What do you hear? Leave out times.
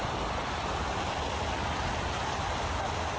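Fast-flowing Niagara River water rushing past and washing up over a concrete shore ledge: a steady, even rushing noise.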